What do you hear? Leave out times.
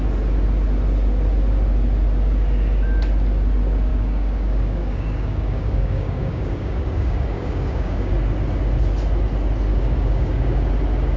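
Steady low rumble of a Bangkok BTS Skytrain car running on the elevated line, heard from inside the carriage, with a faint hum and a few light clicks.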